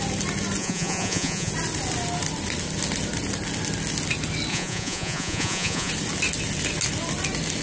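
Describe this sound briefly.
Chicken feet sizzling on a wire grill over charcoal, with scattered crackles and light clicks from metal tongs turning them.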